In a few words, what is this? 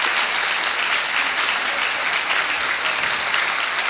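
audience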